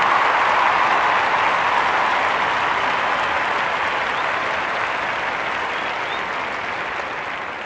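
Crowd applauding, a dense steady clapping that slowly fades away near the end.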